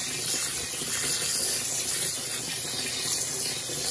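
Kitchen faucet running in a steady stream onto konjac rice in a stainless steel colander, rinsing the rice in the sink.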